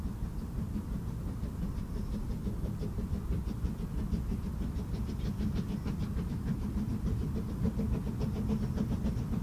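Narrow-gauge steam train running past at a distance, growing slowly louder as it nears: a low rumble with a faint, rapid rattle of beats and clicks above it.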